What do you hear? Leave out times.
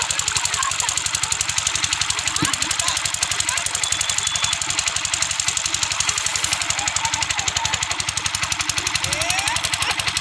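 An engine running steadily with a rapid, even knocking beat.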